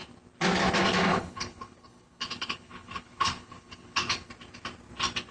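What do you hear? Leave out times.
Scattered small clicks and taps, irregular in timing, from hands working on a snare drum while its heads are being changed.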